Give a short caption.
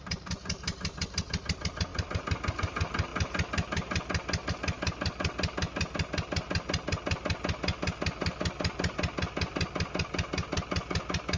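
Lister LD1 single-cylinder diesel being hand-cranked from cold. After a few faint clicks.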